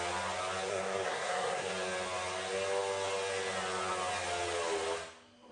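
Chainsaw running at high speed, its engine pitch wavering slightly up and down, then cutting off about four and a half seconds in, leaving only a faint hum.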